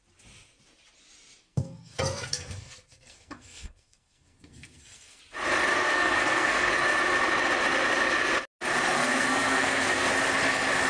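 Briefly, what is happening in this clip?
Electric household flour mill (chakki) running and grinding dal into besan flour.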